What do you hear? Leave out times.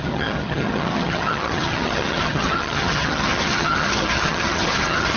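Wind buffeting the microphone and water washing around a moving boat, a steady rushing noise.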